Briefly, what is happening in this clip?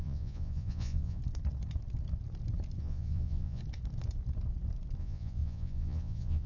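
Logs burning in a wood fireplace.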